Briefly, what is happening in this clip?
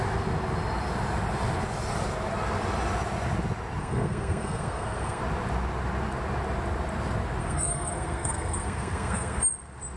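City street traffic: cars and buses driving past in a steady wash of road noise.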